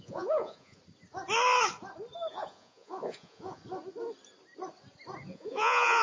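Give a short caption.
German shepherd dogs barking over and over in a steady run of short barks.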